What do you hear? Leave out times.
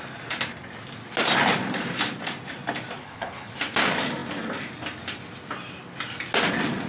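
Boxing-gloved punches landing on a heavy punching bag.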